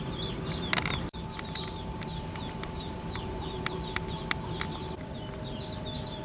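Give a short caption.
Mallard ducklings peeping: a constant stream of thin high peeps.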